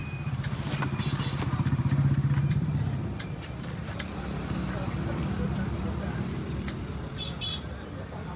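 A vehicle engine running steadily, swelling louder about two seconds in, with a few light knocks over it.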